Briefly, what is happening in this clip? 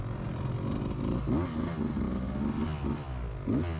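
Enduro dirt bike engine being ridden over rough ground, revving up and falling back again and again in short throttle bursts.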